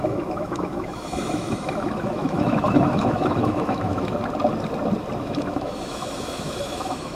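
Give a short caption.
Scuba diver breathing through a regulator underwater.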